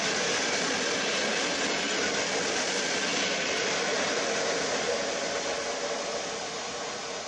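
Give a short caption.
An Intercity train behind a PKP EP09 electric locomotive rolls past close by: a loud, steady rush of wheels and coaches.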